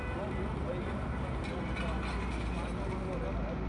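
Loud steady low rumble of outdoor noise, with voices of people calling out in the distance.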